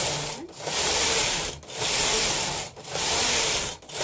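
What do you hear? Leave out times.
Domestic flatbed knitting machine: the carriage is swept back and forth across the needle bed, knitting two-colour punch-card pattern rows.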